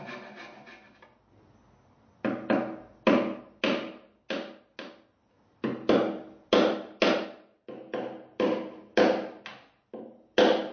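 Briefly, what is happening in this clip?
Handsaw cutting wood in four long bouts of strokes.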